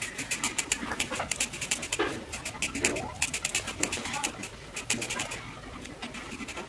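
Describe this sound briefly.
Small scissors snipping into dense foam mattress sponge.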